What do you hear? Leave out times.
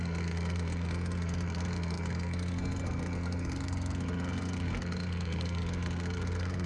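Warehouse Hobbies Enforcer RC speed boat's engine running steadily at low throttle, heard close up on board.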